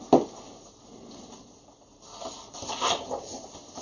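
Page of a large paperback picture book being turned by hand: a sharp tap about a third of a second in, then a soft paper rustle and scuffing that builds in the second half.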